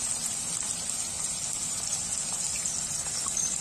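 Chopped tomatoes and onions sizzling in hot oil in an iron kadai: a steady frying hiss with a few small crackles scattered through it.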